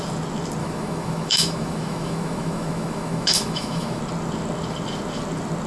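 Two sharp clicks about two seconds apart, the first the louder, over a steady low electrical hum.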